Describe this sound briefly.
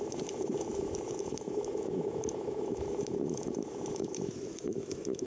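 Muffled underwater sound picked up by a submerged camera: steady water noise with many small clicks and pops.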